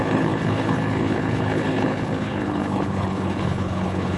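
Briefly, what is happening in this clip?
Honda Vario scooter's single-cylinder four-stroke engine revved with its air filter off while carbon cleaner is sprayed into the intake.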